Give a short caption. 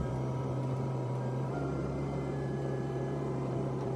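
Komatsu PC128 excavator's diesel engine running steadily, heard from inside the cab while the arm and bucket work.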